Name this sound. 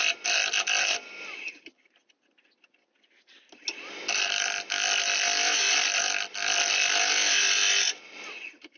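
wood lathe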